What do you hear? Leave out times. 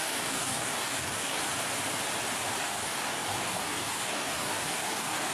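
Waterfall: water spilling over a wide, tiered cascade of many small falls into pools, a loud, steady rushing without let-up.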